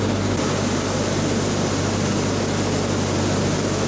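Vixen VM55 pressure-pot blast cabinet blasting raw aluminium parts with aluminium oxide media at low pressure (30–40 psi): a loud, steady hiss over a steady low hum. The hiss gets brighter about half a second in.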